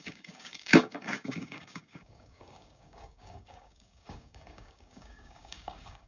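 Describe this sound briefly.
Frozen popsicles being worked out of a silicone popsicle mold by hand: the plastic stick holders knock and scrape against the mold.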